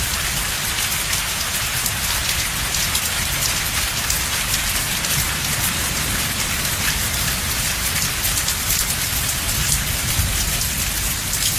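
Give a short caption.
Steady rain falling: a dense, even hiss packed with many small ticks of single drops.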